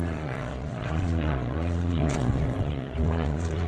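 A steady low motor hum that does not change in pitch, with one short tap a little past halfway.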